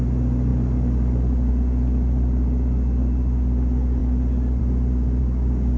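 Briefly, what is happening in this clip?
Steady, loud drone of a turboprop airliner's engines and propellers heard inside the cabin.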